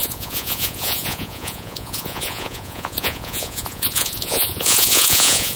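Rustling and crinkling of material being handled, quiet at first and then louder in the last two seconds.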